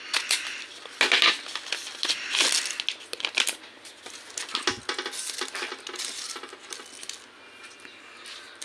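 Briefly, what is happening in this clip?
Paper cards and envelopes being handled and unfolded by hand.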